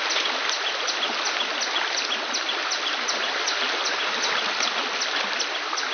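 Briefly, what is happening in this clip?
Stream water rushing steadily.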